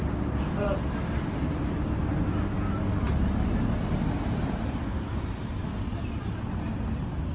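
Street ambience: a car driving slowly past with a low, steady engine and tyre rumble, over faint voices of people nearby.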